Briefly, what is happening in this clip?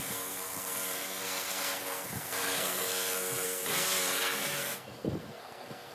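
Hand-held electric grinder motor running steadily, its wire brush wheel and sanding disc scouring and sanding rough weathered wood with a loud scratchy hiss that swells as the tool bites.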